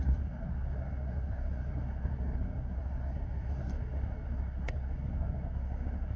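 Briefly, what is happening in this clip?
Steady low rumble of a car idling, heard from inside the cabin.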